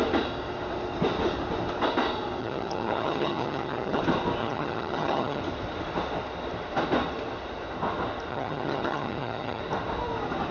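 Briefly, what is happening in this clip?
E233 series electric train running along the track, heard from the cab.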